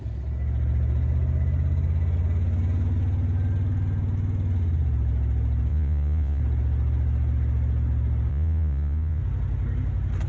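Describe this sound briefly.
1972 Buick GS 455's V8 engine heard from the moving car, a low rumble under way.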